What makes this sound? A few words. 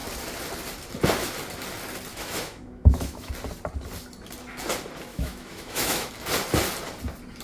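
rustling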